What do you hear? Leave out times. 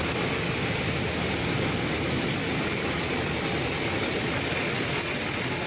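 Combine harvester running steadily at close range while unloading soybeans through its auger spout into a tractor trolley: a dense, even machine noise with no breaks.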